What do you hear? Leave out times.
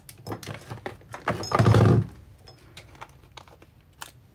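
Metal spoon clinking against a small glass jar as it scoops snowflake confetti and glitter, which ticks and patters as it is sprinkled into a paper shaker well.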